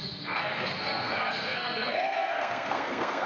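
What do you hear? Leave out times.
Live basketball game sound in a large gym: the ball bouncing on the hardwood floor as it is dribbled up the court, with players' voices mixed in.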